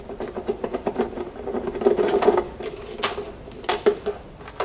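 Ratchet wrench clicking in short, irregular runs as the bolts holding the top timing belt cover are undone.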